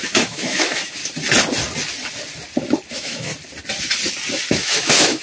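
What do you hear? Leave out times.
Plastic bubble wrap crinkling and rustling as it is handled and peeled off a box, with irregular crackles throughout.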